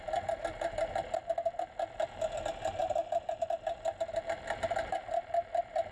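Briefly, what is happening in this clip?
A motor's steady, rapidly pulsing drone, heard underwater.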